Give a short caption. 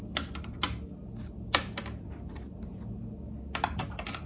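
Notebook pages being turned and pens and markers being picked up and set down on a desk: scattered short rustles, taps and clicks.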